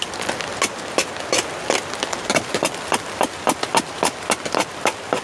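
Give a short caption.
Hatchet chopping at the edge of a split wooden shingle stood on a chopping block, trimming off the sapwood.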